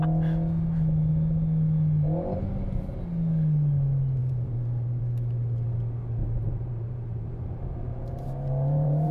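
Alpine A110's 1.8-litre turbocharged four-cylinder engine heard from inside the cabin while driving, its note rising and falling with the throttle. Near the end it climbs and then drops sharply at a gear change.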